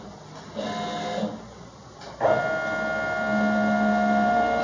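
Robot arm's stepper motors whining as the arm is jogged by joystick, in start-stop moves: a short burst about a second in, then a longer steady run from about two and a half seconds in.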